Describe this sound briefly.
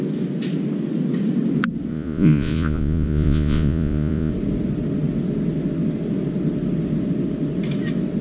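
Steady low machine hum with a held low tone.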